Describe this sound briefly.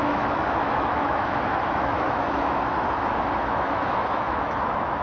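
Steady motorway traffic: lorries and cars passing at speed, their tyre noise and engines blending into one continuous rush of sound.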